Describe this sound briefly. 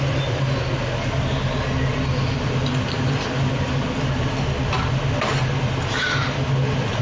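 Wooden chopsticks tapping and scraping on a sushi plate: a few sharp clicks, spread out, over a steady low hum.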